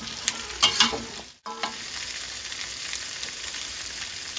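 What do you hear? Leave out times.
Jengkol slices and spice paste sizzling in oil in a wok.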